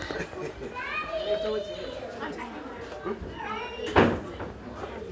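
Indistinct talk of several people at once, children's voices among them, with one sharp knock about three and a half seconds in.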